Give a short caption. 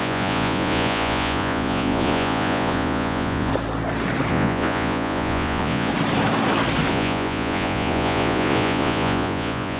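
Water rushing and splashing along a sailboat's hull at the bow, with wind buffeting the microphone and a faint steady low hum underneath.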